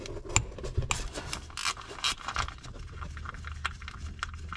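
Irregular clicks and scrapes of a hand tool and hand working in a tight engine bay, removing the 10 mm bolts that hold the ignition coil packs on a boxer engine.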